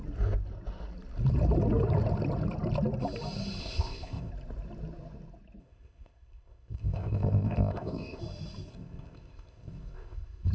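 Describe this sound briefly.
Scuba diver breathing through a regulator underwater.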